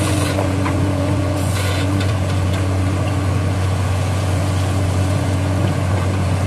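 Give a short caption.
Komatsu hydraulic excavator loading black sand into a dump truck: a steady diesel engine hum throughout.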